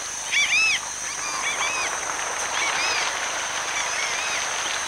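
A large flock of waterbirds calling: repeated short high calls that rise and fall in pitch, thickest and loudest in the first second and then more spread out, over a steady rushing noise.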